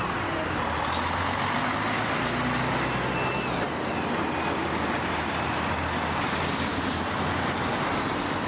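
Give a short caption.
Volvo FH heavy-haulage tractor unit's diesel engine running steadily as it drives close past, towing a low-loader trailer, over the steady noise of road traffic.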